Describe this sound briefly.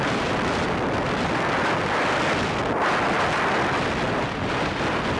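Wind rushing over the microphone of a moving motorcycle, a loud, steady noise that mixes with the motorcycle's road and engine sound.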